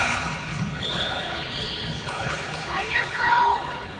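A basketball bouncing on a hardwood gym floor, with people's voices calling out over it in a large hall.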